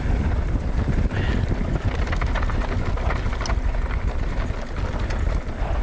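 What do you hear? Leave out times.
Wind buffeting the microphone of a camera on a moving mountain bike, over the rolling of the tyres on a dry dirt and grass trail and the clicks and clatter of the bike over bumps.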